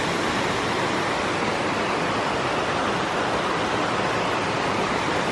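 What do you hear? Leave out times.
Waterfall spilling over rock into a pool: a steady, even rush of falling water.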